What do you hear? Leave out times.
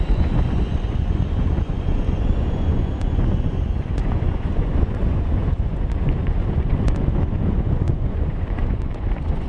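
Mountain bike descending a dirt and rock trail at speed: loud wind buffeting on the helmet-camera microphone and tyres rattling over the ground.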